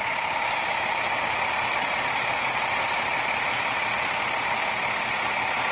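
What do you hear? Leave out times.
Diesel engine of a 2010 Seagrave Marauder II fire engine running steadily close by as the rig pulls out and stands in the street.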